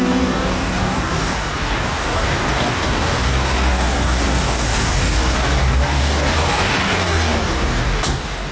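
A car engine running amid street traffic, with a low rumble that swells in the middle. Then a car door shuts with a single sharp bang near the end.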